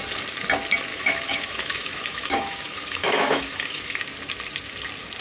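Sliced onions sizzling in hot mustard oil in an aluminium pressure cooker, with a metal spoon clinking and scraping several times as they are stirred; the loudest scrape comes a little past three seconds in.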